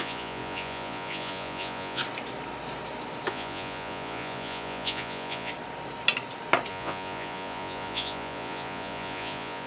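Wet clicks and small slaps of a skinned bigfin reef squid mantle being handled and laid flat on a wet wooden cutting board, scattered irregularly through, over a steady faint hiss.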